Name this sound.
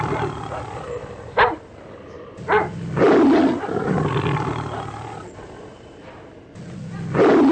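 tiger roar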